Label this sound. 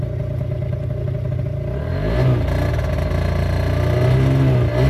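scooter engine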